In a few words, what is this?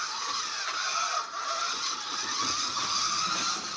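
slot car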